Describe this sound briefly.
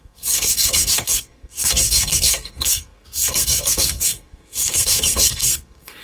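Nylon bore brush on a cleaning rod scrubbed rapidly back and forth through the chambers of a stainless revolver cylinder, loosening fouling.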